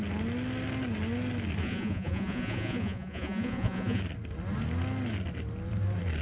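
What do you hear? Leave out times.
Snowmobile engine revving up and down over and over while ploughing through deep powder snow.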